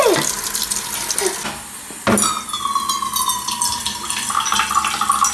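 Kitchen mixer tap running a thin stream of water into a stainless-steel sink, with a brief rising-and-falling tone at the very start. After a knock a little over two seconds in, the water runs into a metal cup and rings with a steady tone that sinks slightly as the cup fills.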